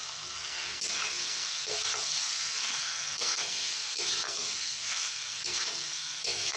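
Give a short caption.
Metal spatula stirring soya chunks and boiled potato pieces through frying masala in a metal wok, over a steady sizzle of hot oil.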